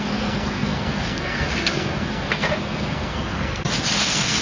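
Thin plastic bag crinkling loudly as braised meat is tipped into it, starting a little before the end, over a steady low engine hum. A few sharp knocks sound earlier.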